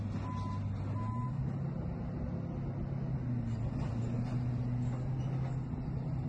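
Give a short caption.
Armored bulldozer's diesel engine running under load while its blade scrapes and clatters on the street surface.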